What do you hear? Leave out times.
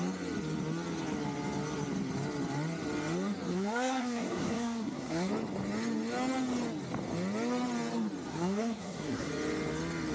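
Naturally aspirated two-stroke Polaris Khaos snowmobile engine running hard.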